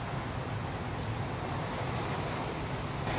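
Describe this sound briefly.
Lake Superior waves breaking on the shore.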